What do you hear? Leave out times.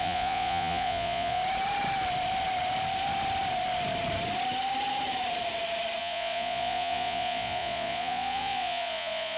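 3-inch FPV quadcopter's four GEPRC GR1206 brushless motors and EMAX 3025 propellers whining steadily as it flies.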